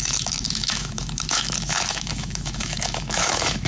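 A baseball card pack's wrapper being torn open and crinkled in the hands: a dense crackling, with louder rips about halfway through and near the end.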